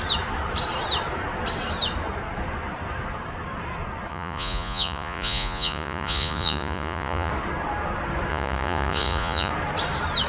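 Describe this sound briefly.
A perched hawk calling: short high calls, each dropping in pitch, repeated in three bouts of four to six calls over steady background noise.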